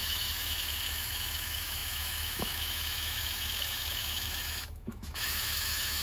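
Aerosol can of wasp spray hissing as a steady jet is fired at a wasp nest, cut briefly about four and a half seconds in, then a second shorter burst that stops near the end.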